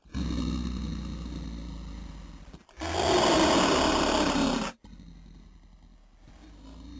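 Designed kaiju monster roar made by layering lion, tiger and dinosaur roars. A long low roar fades out, then a louder, brighter roar of about two seconds cuts off suddenly, followed by a quieter, low rumbling call.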